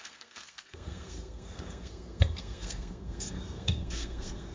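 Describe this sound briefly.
Handling sounds of baking paper and shortbread: parchment rustling and crinkling under hands and a tray, with stretches of low rumble that start and stop abruptly.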